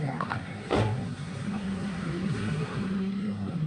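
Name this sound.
vehicle engine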